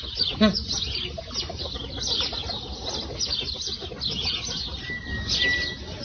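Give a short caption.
Many small birds chirping and singing without pause.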